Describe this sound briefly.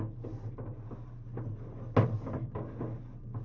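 A series of knocks and clatters.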